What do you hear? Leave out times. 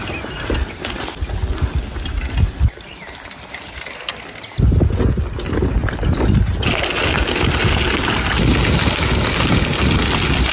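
Riding noise from a bicycle on a dirt forest trail and gravel road: wind on the microphone and tyre rumble, in several stretches that start and stop abruptly.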